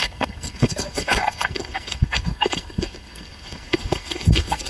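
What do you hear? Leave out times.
Scattered clicks, taps and rustles of hands handling car-radio wiring and electrical tape at the dashboard.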